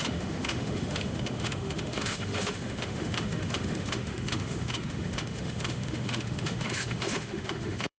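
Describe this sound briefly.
Old engines running together: a steady low rumble under a dense, uneven clatter of knocks and clicks.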